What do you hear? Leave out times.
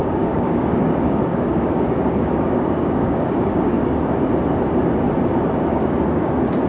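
Airliner cabin noise from jet engines and airflow: a steady, deep, even rumble that does not change.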